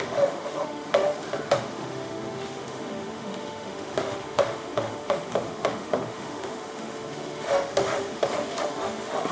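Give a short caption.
Eggs sizzling in hot salted butter and fried garlic in a nonstick pan.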